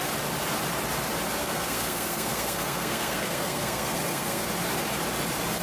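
Steady low hiss of room tone, with no distinct clicks or knocks.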